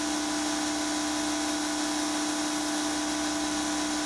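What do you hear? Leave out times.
Pressure washer running steadily at one unchanging pitch, with a strong hum and the hiss of the spray.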